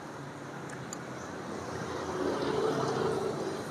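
Road traffic: a passing vehicle's engine grows louder to a peak about two and a half seconds in, then fades, over a steady background hum.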